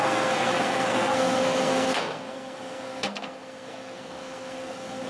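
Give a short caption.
Truck-mounted 915 MHz microwave asphalt-repair system running while it heats the pavement: a steady machine drone with a constant hum.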